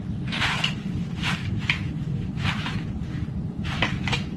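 Plastic paint-pad base and foam pads being handled and turned over: soft scrapes, rustles and light taps every half second or so, over a steady low hum.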